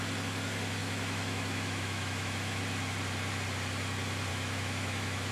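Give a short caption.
Cold start of a 2004 Pontiac Grand Prix's 3.8-litre V6.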